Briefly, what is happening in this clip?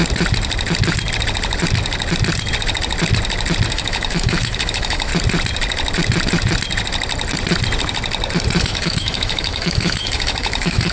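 Miniature RETROL B01 'Ball Top' 3.6 cc single-cylinder four-stroke hit-and-miss petrol engine running.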